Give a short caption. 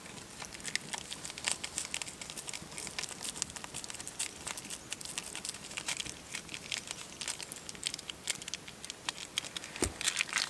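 Crinkling and rustling of a small coffee packet being handled and opened over a cup, a run of small irregular crackles.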